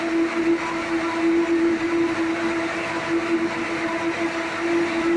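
Ring spinning frames running in a spinning mill: a loud, steady machine drone made of one constant hum with a whirring hiss over it.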